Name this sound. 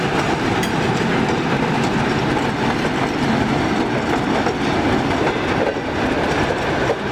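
diesel locomotive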